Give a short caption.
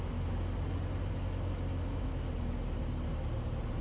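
Citabria's four-cylinder Lycoming engine and propeller running steadily on landing approach, with wind rush over the airframe.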